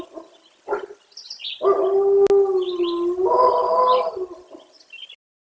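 A lone gray wolf howling, agitated and unanswered by the rest of the pack: the end of one howl, a brief call about a second in, then a long steady howl that steps up in pitch partway through and fades out about five seconds in.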